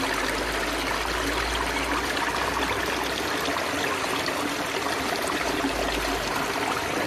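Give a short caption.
Shallow, rocky creek flowing and trickling, a steady rush of water that holds unchanged throughout.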